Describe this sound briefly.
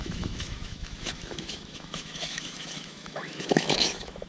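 Hatchet splitting kindling on a wooden chopping block: a series of sharp knocks as the blade hits the wood, with split pieces being handled.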